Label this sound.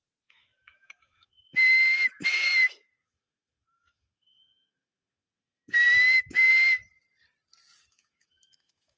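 whistling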